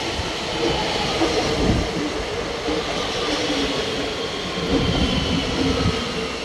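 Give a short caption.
ÖBB Cityjet (Siemens Desiro ML) electric train approaching and passing close by.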